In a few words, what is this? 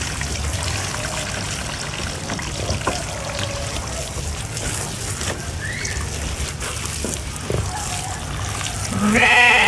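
sheep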